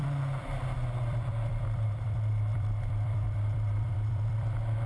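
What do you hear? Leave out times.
Motorcycle engine running on the move.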